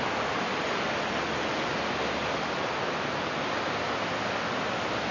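Steady, even rushing of a river in the canyon below the walkway.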